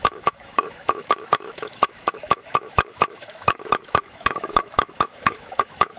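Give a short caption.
Cleaver chopping garlic on a wooden chopping block.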